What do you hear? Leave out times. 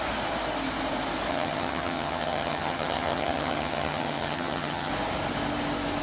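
Lift truck running, a steady engine noise with a humming tone that shifts up and down in pitch several times.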